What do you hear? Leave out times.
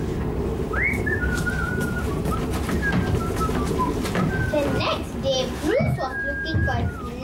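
Children's voices in a hall.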